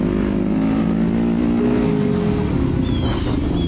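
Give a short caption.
Yamaha dirt bike engine accelerating along a dirt trail, its pitch climbing through each gear and dropping back at every shift, several times over.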